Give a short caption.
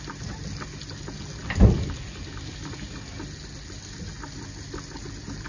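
Butter sizzling and frying in a non-stick pan as a wooden spatula stirs it, over a steady hiss.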